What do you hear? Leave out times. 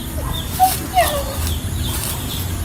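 Chickens clucking now and then.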